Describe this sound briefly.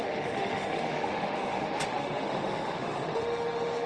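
Boat-hauling truck's engine running steadily.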